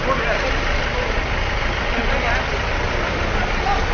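Indistinct background voices of people talking while walking along a street, over a steady low rumble of street noise.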